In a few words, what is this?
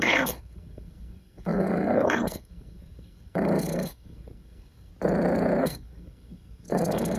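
cat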